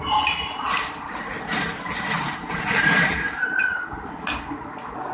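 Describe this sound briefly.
Fresh mint leaves tipped from a glass bowl and pushed with a spoon into a steel jar: the leaves rustle, with light clinks of the spoon and bowl against the steel rim.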